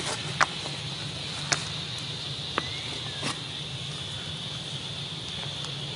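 Steady high-pitched insect drone of tropical forest, with a low hum under it and a few sharp clicks in the first half.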